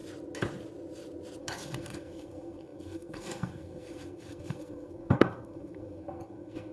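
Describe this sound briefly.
Wooden spoon stirring grated apples and sugar in a small coated saucepan: faint scraping with about a dozen light, irregular knocks of the spoon against the pan.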